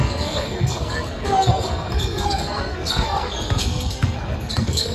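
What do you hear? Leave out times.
A basketball dribbled and bouncing on a hardwood gym floor during play, with indistinct shouts and chatter from players and spectators echoing in the gym.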